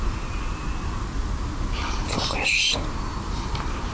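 A brief whispered, hissing breath-sound from a person close to the microphone, about two and a half seconds in, over a low steady rumble.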